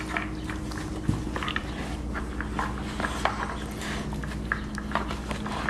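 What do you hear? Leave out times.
Hard plastic layers of a dog treat-puzzle toy clicking and knocking as a husky noses and pushes them on a tile floor, in irregular, uneven taps.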